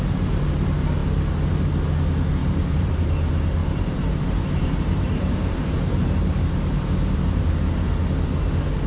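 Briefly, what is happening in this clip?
Steady low engine drone over a constant rushing noise.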